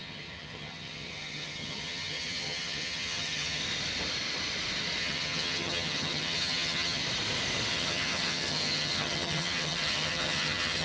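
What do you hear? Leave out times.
Small industrial tank steam locomotive and its train passing close by. A hiss of steam grows louder as it approaches.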